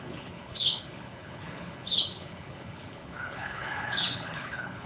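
Short, high chirps repeating about every second and a half, with a rooster crowing once, more faintly, from about three and a half seconds in.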